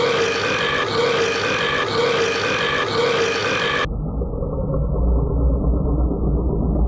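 A man belching loudly in one long, drawn-out burp, its pitch swelling upward about once a second; about halfway through it turns abruptly into a lower, duller steady rumble.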